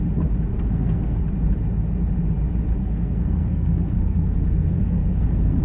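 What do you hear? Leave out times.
Inside a car driving slowly: steady low rumble of the engine and the tyres on the road.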